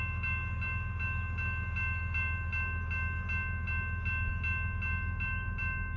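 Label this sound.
crossing bell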